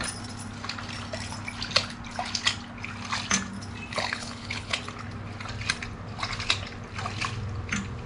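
Chopped cauliflower greens and eggplant being washed by hand in a steel pot of water: irregular splashing and dripping as the hands stir and lift the greens. Near the end a plastic colander is dipped into the pot, with heavier sloshing.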